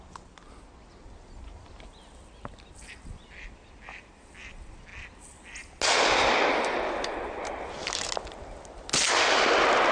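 Two shotgun shots from an MR-155 semi-automatic, fired at a woodcock flying overhead, about three seconds apart. Each starts suddenly and dies away slowly with a long echo across the open field. Before them come a few faint short calls.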